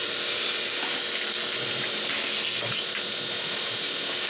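A spinning reel is being cranked steadily, its gears whirring, as a heavy hooked lake trout is reeled up. A few sharp clicks come in the second half.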